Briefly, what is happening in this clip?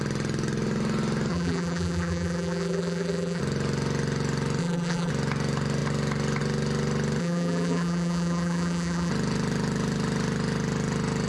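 Old garden tractor's single-cylinder Kohler engine running steadily at idle.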